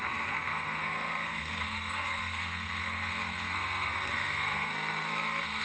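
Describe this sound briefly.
Onboard sound of the Aquila CR1 racing car's engine at race pace, its pitch climbing and falling over and over as it accelerates and slows through the corners, over a steady rushing noise.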